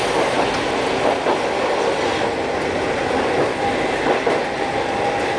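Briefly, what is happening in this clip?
Hankai Tramway streetcar running along street track, heard from aboard: a steady rumble and rattle of steel wheels on the rails, with occasional faint clicks and knocks.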